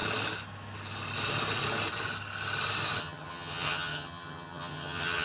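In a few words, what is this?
wood lathe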